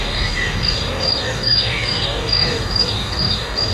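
Garden ambience: birds calling, with a short high chirp repeating about three times a second over a steady low background rumble.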